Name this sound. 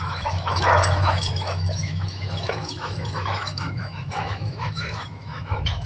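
dog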